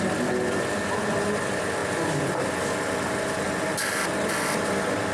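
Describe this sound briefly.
Gem-faceting machine running steadily with its lap spinning.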